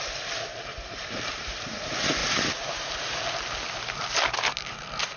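Nylon fabric of a Niviuk Skin 1 paraglider wing and its stuff sack rustling as the wing is gathered and packed, with one sharp fabric snap about four seconds in as the sack is shaken open.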